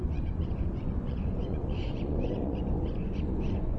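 Wild birds calling with short high chirps, several a second, over a steady low outdoor rumble.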